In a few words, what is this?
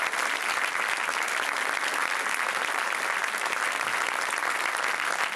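audience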